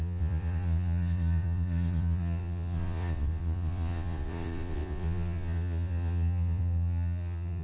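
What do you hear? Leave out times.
A 3rd-gen Toyota 4Runner's engine running loud, revs rising and falling as it crawls over rocks, with scattered knocks and clatter from the rig.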